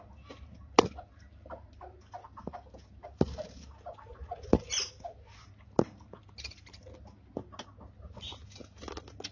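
Budgerigars in a clay nest pot giving short high squeaks, mixed with scattered sharp clicks and knocks from the pot being handled.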